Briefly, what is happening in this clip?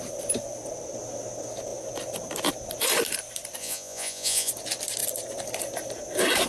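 Hands handling a jar of purple glitter clear slime.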